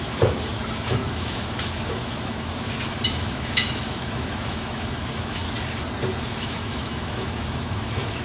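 Pot of soup broth heating on a stove, a steady low hiss as it works toward a boil, with a few light clicks.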